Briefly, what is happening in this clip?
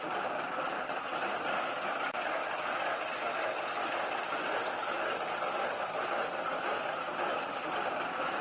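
Low-pressure hay baler working behind a tractor: a steady mechanical clatter of its moving parts mixed with the tractor engine running.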